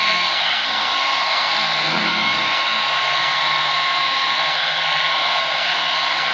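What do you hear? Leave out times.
Handheld hair dryer running steadily, a rush of air with a steady whine, blowing across wet epoxy resin.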